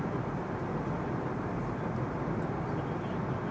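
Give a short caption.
Steady drone of an aircraft in flight, engine and airflow noise heard from aboard the aircraft.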